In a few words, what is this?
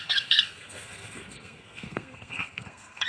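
parrot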